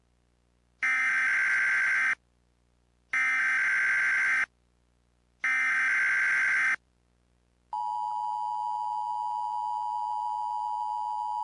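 Emergency Alert System signal: three short bursts of the screeching SAME data header, about a second apart, then the steady two-tone EAS attention signal held for about five and a half seconds before it cuts off sharply.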